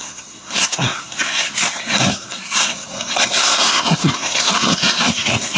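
The blade of a hand digging tool chopping and scraping into wet clay and soil, with loose soil crumbling. The strikes come about once a second at first, then quicker and closer together in the second half, with a rough scrape about halfway through.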